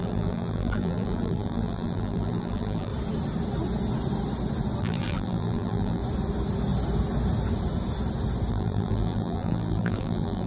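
Garden sprinkler spraying water across a lawn: a steady hiss of spray, briefly louder about four and a half seconds in.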